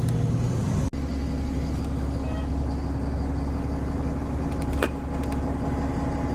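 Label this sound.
engine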